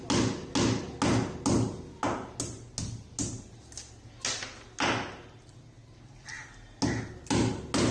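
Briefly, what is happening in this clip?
Hammer driving wall plugs into drilled holes in a wall.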